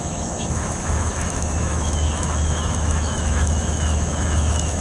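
Baitcasting reel being cranked to retrieve a crankbait, a steady low whir that starts about a second in. Over it, a bird calls a run of short, high, falling notes, about two a second.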